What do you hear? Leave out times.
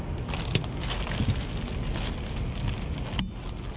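Plastic zip-lock bag and soft-plastic lure packets crinkling and rustling as they are handled and tipped out.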